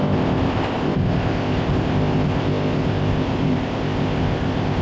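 Steady rushing of turbulent white water pouring out below a dam into the creek.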